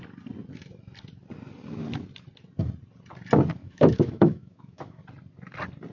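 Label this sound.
boat paddling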